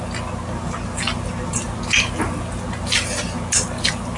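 Close-miked wet chewing and lip smacking of people eating stewed liver and rice by hand, with sharp smacks about two, three and three and a half seconds in.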